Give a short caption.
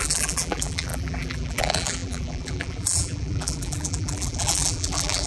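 Cats crunching and chewing dry kibble.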